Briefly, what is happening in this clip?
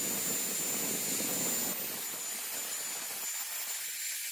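Makita electric drill running steadily at high speed with a cloth buffing wheel in its chuck, polishing a steel cleaver blade pressed against the wheel.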